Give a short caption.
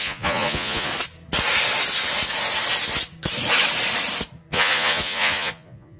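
Compressed-air blow gun hissing in about six loud blasts with short breaks between them, blowing dirt and debris out from around the spark plugs in a flathead six-cylinder head before the plugs come out.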